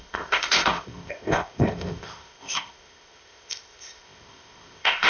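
Small metal clicks and scrapes from prying at the C-clip that retains the plug of a DOM RS Sigma euro cylinder, in scattered ones and twos, with the sharpest, loudest clicks about five seconds in.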